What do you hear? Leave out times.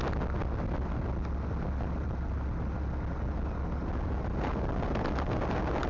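Motorboat engine running steadily and loudly, with wind buffeting the microphone.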